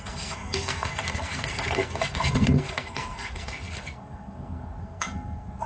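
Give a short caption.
Metal spoon scraping and clicking against a ceramic mixing bowl as egg is beaten into creamed butter and sugar.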